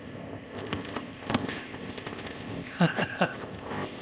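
Wind buffeting a tent, the tent fabric snapping with sharp cracks about a second in, again half a second later, and several in quick succession around three seconds in, as a gust picks up again after a lull.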